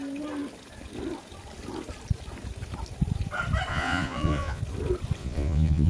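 A rooster crows once, starting about three seconds in and lasting a little over a second. Before that, near the start, there is a drawn-out chicken call. Low, uneven splashing and sloshing of feet wading through a shallow pond fills the second half.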